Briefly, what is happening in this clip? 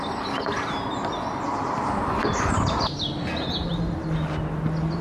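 Chef's knife slicing an onion into half rings and tapping the wooden cutting board a few times, with birds chirping in the background.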